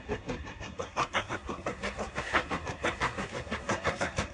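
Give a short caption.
Steam train working across a viaduct, a fast, even run of beats from the locomotive and its wheels, growing steadily louder as it comes closer.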